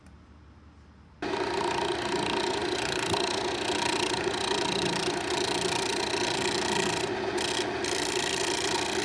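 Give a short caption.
Wood lathe running with a steel turning chisel cutting the face of a spinning walnut plate: a steady motor hum under a continuous scraping cut.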